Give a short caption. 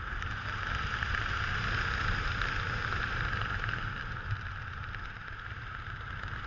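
Wind rushing over a parachutist's helmet-camera microphone during a descent under an open canopy: a steady rush with an uneven low rumble.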